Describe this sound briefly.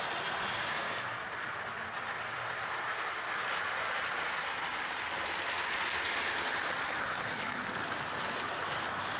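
Model railway trains running on the layout: a steady hum of locomotive motors and wheels on the rails, swelling several times as the trains come nearer the camera.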